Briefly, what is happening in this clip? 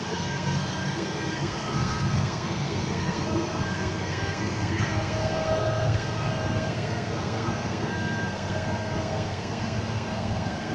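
Liebherr R 944 hydraulic crawler excavator's diesel engine running steadily under load, with whining tones that come and go as the boom and upper structure move.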